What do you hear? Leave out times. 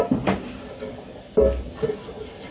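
Dishes and cutlery clinking and knocking at irregular intervals.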